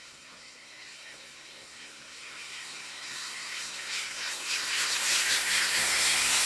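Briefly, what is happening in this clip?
Ex-GWR 0-6-2T steam tank locomotive working a passenger train.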